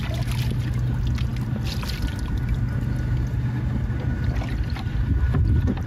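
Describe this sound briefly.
Shallow ditch water sloshing and dripping around hands and rubber boots, over a steady low rumble.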